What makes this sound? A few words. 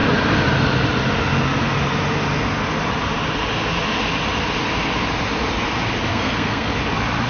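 jet engine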